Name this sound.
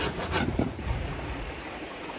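saw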